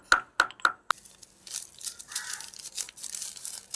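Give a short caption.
Small stone pestle pounding in a miniature stone mortar.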